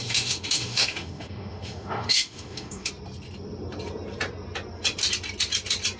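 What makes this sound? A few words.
hand tool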